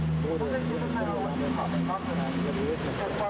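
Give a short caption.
Open-top double-decker tour bus engine running with a steady low drone, under indistinct talking.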